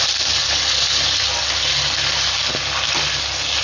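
Chicken leg pieces sizzling steadily in hot oil with fried onions in a non-stick pan, with a couple of light knocks from a metal slotted spoon turning them about three seconds in.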